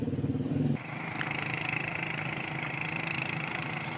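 An engine running steadily, cut off abruptly under a second in, followed by a steady high-pitched hiss or buzz.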